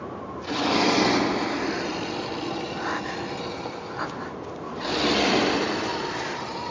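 Three loud swells of rushing, wind-like whooshing over a steady low rumble: one about half a second in, one around four and a half seconds in and one near the end.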